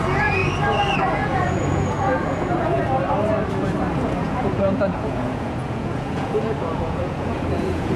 Sanzhong District, New Taipei City, Taiwan - Walking through the traditional market
Walking through the traditional market
Sony Hi-MD MZ-RH1 +Sony ECM-MS907
10 February 2012